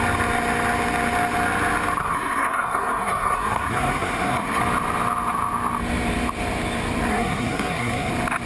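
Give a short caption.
Tunnel-hull jet boat's V8 engine running steadily at speed.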